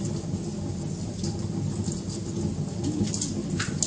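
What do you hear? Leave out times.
Wood fire crackling: frequent sharp pops and snaps over a steady low rumble.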